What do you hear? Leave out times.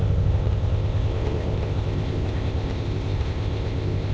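Cessna 172's piston engine and propeller at high power for takeoff, heard inside the cabin.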